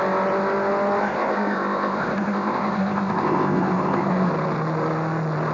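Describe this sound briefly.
Race truck's engine heard from inside its own cab under racing load.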